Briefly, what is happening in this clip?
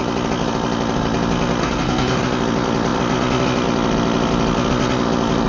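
Husqvarna 122HD60 hedge trimmer's small two-stroke engine being pull-started: a few short pulls on the recoil starter.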